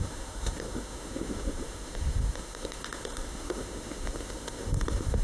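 Stick fire in a rocket stove crackling: scattered sharp pops, a quick cluster of them about two and a half seconds in, over an uneven low rumble.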